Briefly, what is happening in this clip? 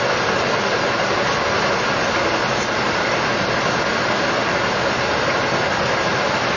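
Mori Seiki MH 2000G heavy engine lathe running under power, its geared headstock and feed gearing giving a steady mechanical whir, with the half nuts engaged on the lead screw.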